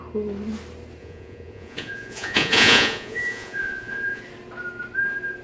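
A person whistling a tune, held notes stepping up and down, starting about one and a half seconds in. A short burst of noise around two and a half seconds in is the loudest sound.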